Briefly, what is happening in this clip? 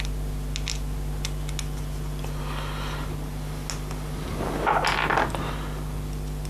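Light clicks of small plastic parts and a screw being handled.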